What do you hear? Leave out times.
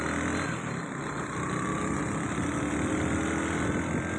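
Engine and road noise from a moving vehicle in traffic.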